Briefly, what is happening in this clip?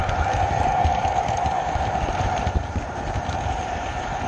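Model train running along its track, heard from a camera riding on the train: a steady motor whine over a rumble of wheels on the rails, with many small clicks.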